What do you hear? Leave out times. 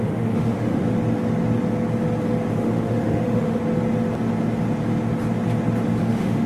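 A machine running with a steady, even hum of several constant pitches, switched on just before and holding level throughout, with a few faint clicks and taps over it.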